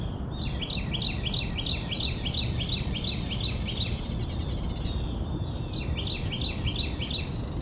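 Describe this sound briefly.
Songbirds singing.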